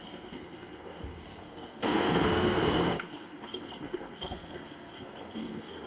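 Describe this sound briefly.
A spatula stirring and frying onion-tomato masala in a metal kadai, faint.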